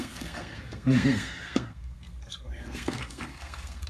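A sharp click right at the start, then a person's short laugh about a second in, followed by a few faint handling clicks.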